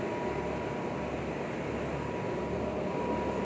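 Steady rushing background noise with a faint, steady high whine running through it.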